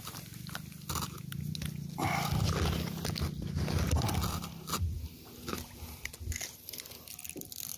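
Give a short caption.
A cloth scarecrow being handled in a rice paddy: clothes rustling and crinkling, rice stalks brushing, with scattered sharp clicks and scrapes.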